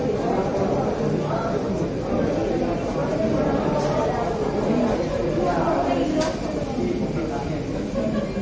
Ambience noisy crowd in large terminal room at the airport,
5.1 sound
airplane, airport, arrival, baggage, traveler